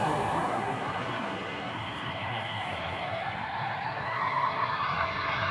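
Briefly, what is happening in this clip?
Airbus A320 jet engines spooling up for takeoff: a steady jet rumble.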